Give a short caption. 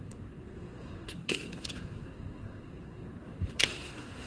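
Paper and footstep handling noise on a debris-strewn floor.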